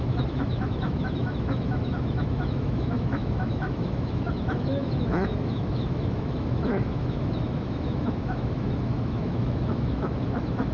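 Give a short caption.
Mallard ducklings peeping over and over.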